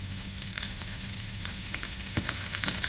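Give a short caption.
Semolina-coated croaker fish shallow-frying in oil on a flat tawa.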